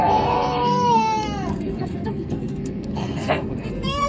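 A young child crying in the airliner cabin: one long loud wail that falls in pitch and dies away about two seconds in, with another cry starting at the end. Under it runs the steady hum of the cabin as the plane taxis.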